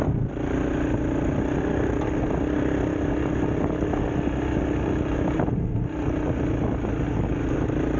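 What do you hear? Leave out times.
Motorcycle engine running steadily under way, its pitch drifting slowly.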